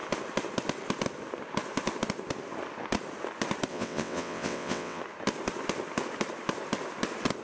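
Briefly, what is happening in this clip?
Fireworks barrage.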